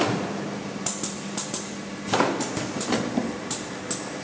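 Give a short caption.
Hot melt glue box-sealing machine running, with a steady hum under irregular sharp clacks and knocks as its mechanism works and the boxes move along the conveyor.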